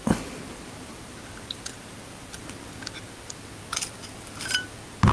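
A few scattered clicks and taps of a long driver and hands working a small Traxxas TRX 3.3 nitro engine while the cylinder sleeve is being freed. The loudest knock comes near the end.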